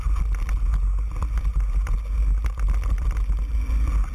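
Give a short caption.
Wind buffeting the microphone of a mountain bike's mounted camera during a fast descent. The bike rattles and clatters steadily as it runs over a dirt trail.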